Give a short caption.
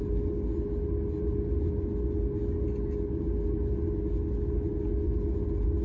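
Cabin noise of a Boeing 737 taxiing: a steady drone from the jet engines at taxi power, with a constant hum and a low rumble as the airliner rolls along the taxiway.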